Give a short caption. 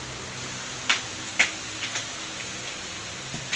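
About ten small, sharp clicks at irregular intervals over a steady hiss.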